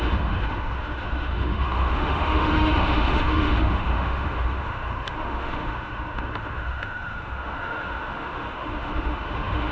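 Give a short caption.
Motorcycle underway on the road: a low engine rumble under steady wind and road noise.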